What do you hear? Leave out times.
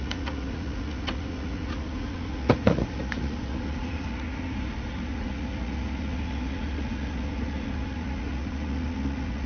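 Steady fan drone, from cooling fans running at full speed.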